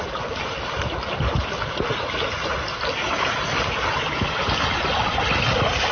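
Water splashing and gurgling in a shallow channel where a hooked fish is thrashing at the end of the line, growing louder toward the end. A few dull thumps come about one and a half seconds in.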